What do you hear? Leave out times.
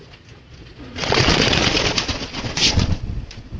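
Domestic pigeons cooing.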